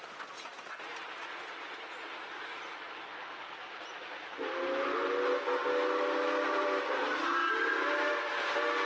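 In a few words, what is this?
steam train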